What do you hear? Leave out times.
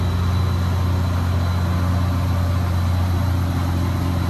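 Diesel locomotive of a Metro-North Port Jervis Line commuter train running past at close range.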